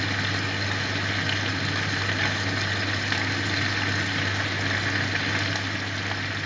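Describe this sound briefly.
Shredded cabbage sizzling steadily in a hot frying pan.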